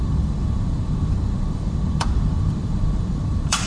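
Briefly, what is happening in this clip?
Renault Clio 4 plastic interior trim clips snapping loose as the trim is levered off with a thin flat screwdriver.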